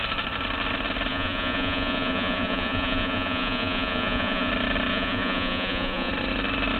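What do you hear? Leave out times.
Yamaha YZ125 two-stroke single-cylinder engine running under way as the bike is ridden.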